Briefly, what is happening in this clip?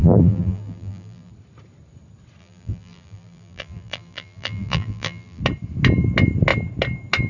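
Hammer tapping a driver to seat a new wheel-bearing race into the bore of a Ford E250 front hub, steel on steel.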